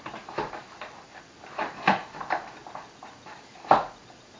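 Plastic clicks and knocks from a baby stroller's canopy and frame being handled and pushed while trying to snap the canopy into place, with one loud sharp click about three and a half seconds in.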